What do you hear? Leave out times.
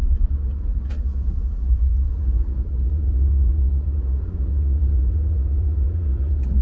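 Car driving through city streets.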